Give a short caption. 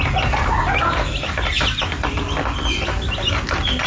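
A flock of two-week-old chicks peeping continuously while they feed, many short high cheeps overlapping.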